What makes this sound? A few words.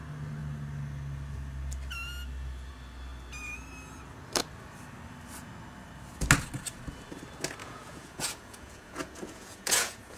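kitten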